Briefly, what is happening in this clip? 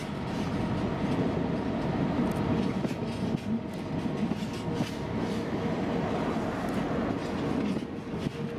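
Long train of Freightliner coal hopper wagons rolling steadily past on a curve, wheels clacking over rail joints.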